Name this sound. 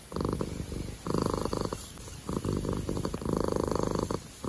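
cat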